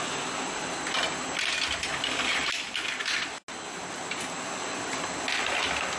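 Plastic clicks and rattles of cables and connectors being handled inside an open computer case, in two clusters, over a steady hiss, with a brief dropout just past the middle.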